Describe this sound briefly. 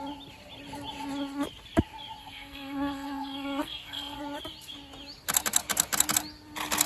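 A flying insect buzzing as a steady hum with a few short breaks.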